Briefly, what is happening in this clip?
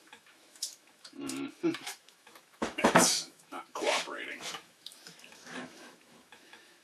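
Ratchet handle on an extension and bit working a stuck screw in the bottom mechanism of a 1914 Singer 127 sewing machine.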